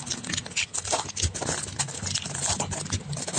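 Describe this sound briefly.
Hands unwrapping and handling a cellophane-wrapped cardboard box and its paper and plastic packaging.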